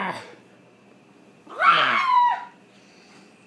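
A toddler squealing twice: a short call falling in pitch at the very start, then a longer, higher squeal about one and a half seconds in.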